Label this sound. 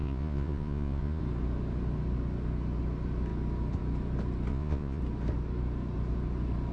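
machinery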